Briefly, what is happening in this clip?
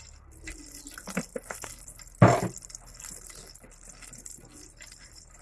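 Cooking oil poured from a plastic bottle into a heated aluminium pot.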